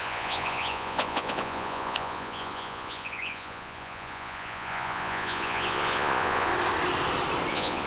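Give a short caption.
Outdoor background of vehicle noise that swells, fades and swells again, with short bird chirps and a few sharp clicks over it.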